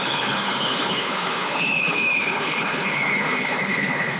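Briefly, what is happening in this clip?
Twin-turboprop PZL M28 Bryza running on the ground, a steady high turbine whine over the propeller drone.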